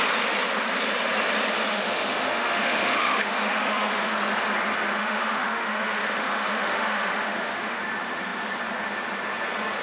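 Boeing 777-300ER's GE90 turbofan engines running at taxi power as the airliner taxis past: a steady jet rush and whine that eases slightly in the second half.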